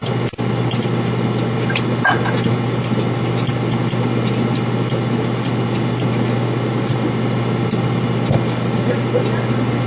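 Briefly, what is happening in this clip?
Computer mouse buttons clicking, short sharp clicks at an uneven pace while drawing, over a faint steady low hum.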